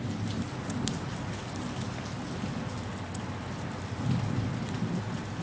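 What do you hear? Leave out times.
Steady rain falling, with sharp ticks of individual drops striking nearby surfaces.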